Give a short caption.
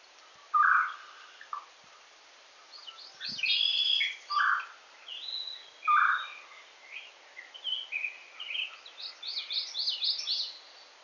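Songbirds calling over the steady rush of a small stream.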